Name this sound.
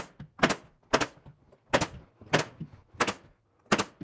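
pneumatic stapler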